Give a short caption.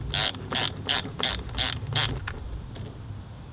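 Hand socket ratchet clicking as it is swung back and forth to back out a small 10 mm bolt. The clicks come in two quick, evenly spaced runs.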